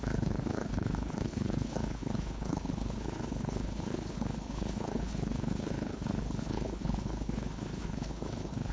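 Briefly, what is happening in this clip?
Three-month-old kitten purring softly and steadily while being stroked, a sleepy purr of contentment and wanting affection.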